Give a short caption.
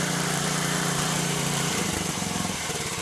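Engine of a portable band sawmill running steadily while the band blade cuts horizontally through an upright log to slice off a cookie.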